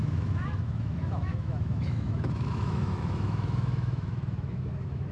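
Small motor-scooter engines running close by in slow, crowded street traffic, with a louder swell of engine noise about halfway through. Voices can be heard briefly.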